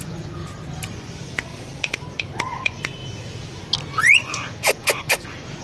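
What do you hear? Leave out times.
Indian ringneck parakeets calling: a quiet stretch with a few clicks and a short rising whistle.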